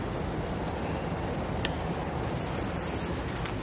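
Steady room noise with two faint, short clicks, one a little under two seconds in and one near the end, from hands working the bike rack's plastic cradles and rubber straps.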